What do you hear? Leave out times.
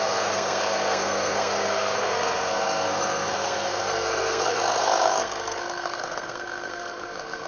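Krups espresso machine's pump running steadily as a shot of espresso pulls.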